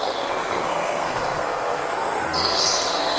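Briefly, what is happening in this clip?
Outdoor ambience.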